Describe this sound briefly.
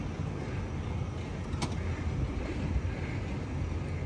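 Steady city street ambience: a low, even hum of road traffic.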